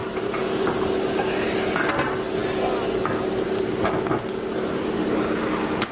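Iron storm-drain grates being handled, with a few metal knocks, over a steady hum.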